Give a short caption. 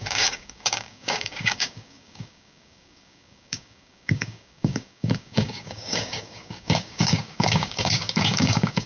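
Slime being stirred and poked with a plastic spoon in a plastic tub.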